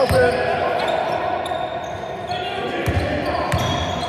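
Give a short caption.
Basketball game on a wooden sports-hall court: a ball bouncing, trainers squeaking on the floor and players calling out, all echoing in the hall.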